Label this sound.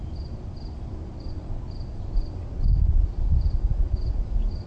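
cricket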